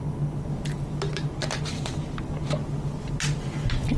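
A handful of short, sharp clicks at uneven intervals, the loudest about three and a half seconds in, over a low steady hum.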